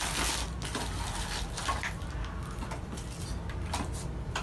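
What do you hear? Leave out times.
Grocery packages being handled and stacked: plastic sachets and bags crinkling, and milk cans and cartons set down with light knocks and clicks on a tiled floor.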